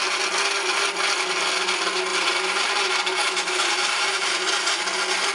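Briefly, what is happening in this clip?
Ducom TR-201 pin-on-disc wear and friction tester running: the drive motor's steady hum under a continuous hiss of the pin rubbing on the spinning disc during a wear test.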